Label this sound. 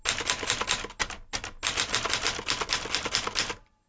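typewriter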